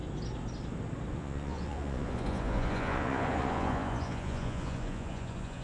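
Steady hiss of a gas brazing torch flame heating a copper pipe joint on an air-conditioner compressor. The sound swells a little about halfway through.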